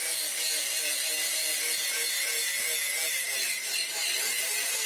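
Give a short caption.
Angle grinder with a flap disc grinding a steel cleaver blade, the motor running with a steady whine under the grinding.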